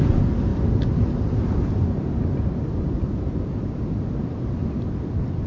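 Wind buffeting the microphone over ocean surf breaking and washing on rocks, a steady low rumbling noise, with a faint click about a second in.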